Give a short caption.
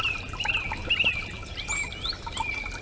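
Small forest creek trickling steadily.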